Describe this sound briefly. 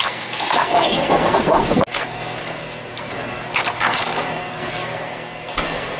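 Kyocera Ecosys laser printer: a steady low hum.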